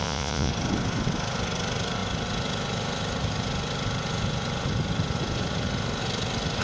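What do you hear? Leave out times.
Westwood ride-on lawnmower engine running steadily as the mower is driven around.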